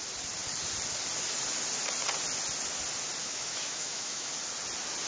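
Steady outdoor background hiss with a constant high-pitched shrill tone over it, and two faint ticks about two seconds in.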